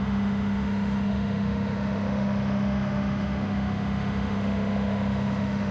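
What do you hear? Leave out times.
A heavy work truck's engine running steadily at a constant speed, a loud, even drone.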